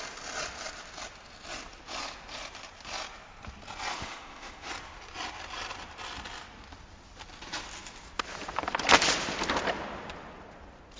FAVU, údolní, Brno, Česká republika - DESTRUKCE - studentský workshop
záznam z dílny na FAMU o konstruktivní destrukci. verze 1.